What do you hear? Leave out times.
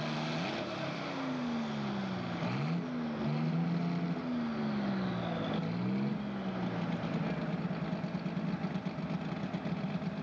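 Super stock pulling tractor's turbocharged diesel engine running flat out under load as it drags the sled.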